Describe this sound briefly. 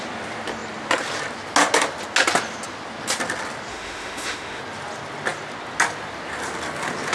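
Skateboards on concrete pavement: scattered sharp clacks of decks and tails hitting the ground.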